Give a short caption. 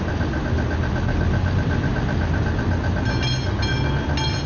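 Level-crossing warning bell of an AŽD 71 signal ringing continuously.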